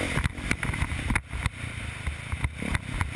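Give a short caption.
Dirt bike engine running hard and revving up and down as the rider works along the track, with constant wind buffeting and knocks on the on-board microphone.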